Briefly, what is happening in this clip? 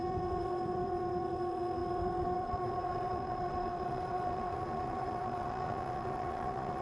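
Radio-controlled model seaplane's motor and propeller, heard from on board, at full throttle for a takeoff from the water: a loud, steady whine.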